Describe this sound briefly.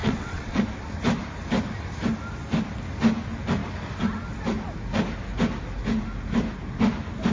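GWR Castle class 4-6-0 steam locomotive 5043 Earl of Mount Edgcumbe pulling away with its train.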